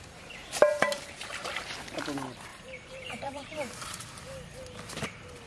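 A metal plate clanks twice about a second in, leaving a short ring, then a hen clucks in short repeated notes.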